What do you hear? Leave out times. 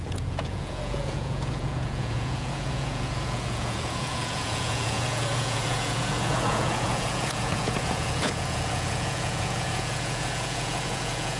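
Subaru Impreza WRX STI E-type's turbocharged flat-four (boxer) engine idling steadily.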